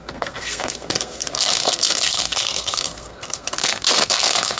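Foil wrapper of a trading card pack crinkling and tearing as it is pulled from the box and opened, in irregular rustling bursts starting about half a second in, with a short lull a little past the middle.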